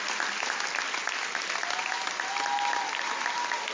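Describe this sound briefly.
Audience applauding: a dense, steady patter of clapping, with voices calling out and a few long held cheers over it.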